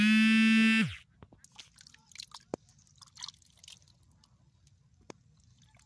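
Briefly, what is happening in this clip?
A hand squelching and sloshing in a mud hole, with small wet clicks and drips.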